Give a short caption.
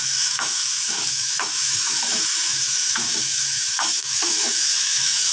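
Diced snake gourd sizzling in hot oil in a kadai while a metal spoon stirs it.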